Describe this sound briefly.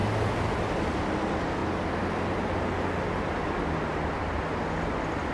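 Steady city street traffic at an intersection: cars passing through with a low hum of engines over a constant wash of tyre and road noise.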